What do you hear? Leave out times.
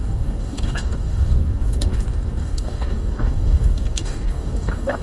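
Water bubbling at the edge of a lake: many scattered small pops and gurgles over a steady low rumble.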